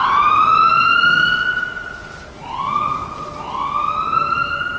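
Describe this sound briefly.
Police car siren in a slow wail, each cycle rising quickly and falling slowly, growing louder.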